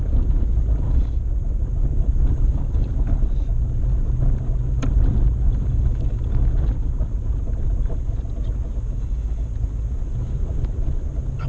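Off-road vehicle's engine running steadily while driving a rough dirt trail, a deep constant rumble with wind buffeting the microphone and a couple of light knocks from the trail or chassis.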